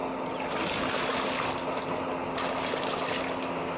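Water splashing and sloshing at the surface beside a boat as a hooked striped bass is brought up to the landing net, with two livelier splashy stretches about one and two and a half seconds in. A steady low hum runs underneath.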